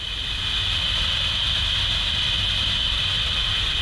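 Steady drone of a propeller aircraft's engine, heard inside the jump plane's cabin.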